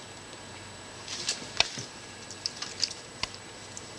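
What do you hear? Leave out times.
A small dog moving about, with scattered light clicks and jingles.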